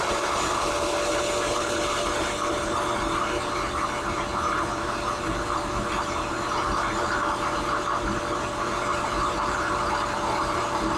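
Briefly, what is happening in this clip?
Drill press motor spinning a small drum sander.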